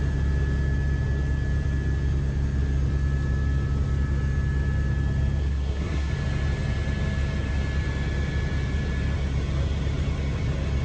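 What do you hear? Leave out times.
Helicopter engine and rotor noise heard from inside the cabin: a loud, steady low rumble with a thin high whine on top.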